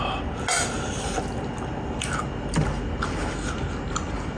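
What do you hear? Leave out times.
Close-up eating sounds: chewing a bite of buffalo heart meat, with sharp clicks and taps now and then as fingers mix rice on a steel plate.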